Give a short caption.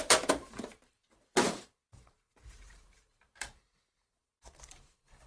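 Hands handling a small cardboard Panini Immaculate pack box and its packaging.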